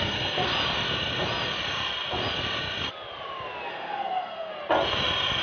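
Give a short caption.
Bosch abrasive cut-off saw running with a high whine while a small steel bolt head is held against its wheel to grind off the corners.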